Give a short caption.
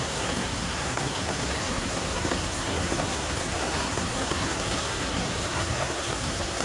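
Steady, even patter of falling water drops.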